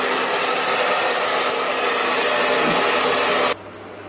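Handheld hair dryer running steadily on high, blowing through the hair, then switched off suddenly near the end.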